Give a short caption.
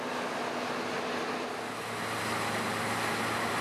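Claas combine harvester running steadily while cutting and threshing standing crop: a continuous engine hum under a dense mechanical rush.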